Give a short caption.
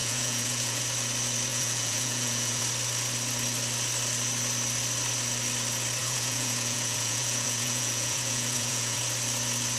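Small metal lathe, an Atlas 618, running steadily while a fine drill about 1 mm across is fed into a spinning brass oil cup.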